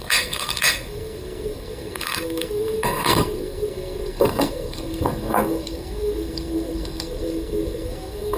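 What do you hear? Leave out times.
Handling noise on a wooden tabletop: scattered clicks and knocks as a silicone sealant cartridge and small tubes are picked up, knocked together and set down.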